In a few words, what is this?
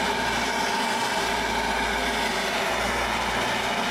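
gas torch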